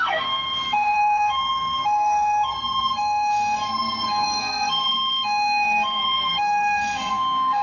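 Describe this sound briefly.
Scania 94D fire engine's siren sounding on an emergency run: a fast yelp.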